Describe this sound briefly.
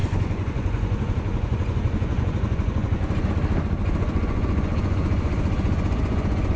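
Engine and road noise of a moving auto-rickshaw heard from inside its open cabin, a steady low rumble.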